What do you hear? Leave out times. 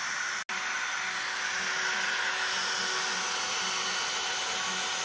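Makita router spinning at speed as the spindle of a desktop CNC machine, cutting into wood: a steady whine with rushing air.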